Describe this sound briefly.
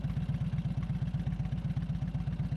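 1946 Indian Chief's flathead V-twin engine idling steadily, still warming up after a cold start, with its idle kept fast until it warms enough to slow down.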